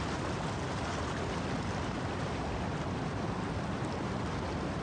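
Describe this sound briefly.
Fast, shallow stream rushing steadily over its riffles.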